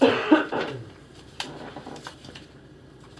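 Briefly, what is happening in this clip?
Loose sheets of paper rustling and being shuffled.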